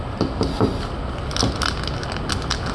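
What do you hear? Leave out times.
Irregular sharp clicks and light knocks, about a dozen, with some crinkling, as objects are handled close to the microphone.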